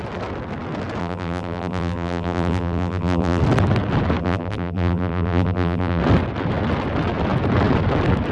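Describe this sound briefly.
Hurricane wind buffeting the microphone in a heavy, rumbling roar over surf breaking across a flooded road.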